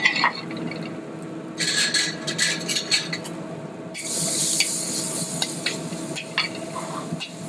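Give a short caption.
A metal spoon stirring and scraping in a skillet of bacon bits frying in hot fat.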